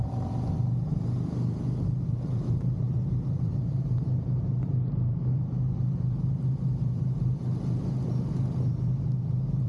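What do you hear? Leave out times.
Harley-Davidson V-twin motorcycle engine running at a steady cruising speed, a constant low drone with a fast pulsing beat.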